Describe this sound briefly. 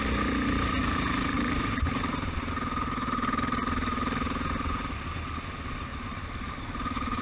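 Dirt bike engine running steadily while riding a gravel track.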